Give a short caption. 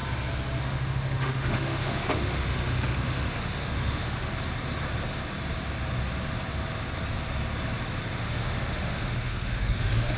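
Diesel engines of a six-wheel dump truck and a Komatsu excavator running steadily as the truck moves into position beside the digger.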